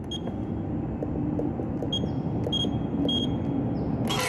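Short high key beeps from a Juki LK-1900-series button-sewing machine's control panel as its keys are pressed, about five in all, over a low steady hum. Near the end comes a brief loud burst of machine noise.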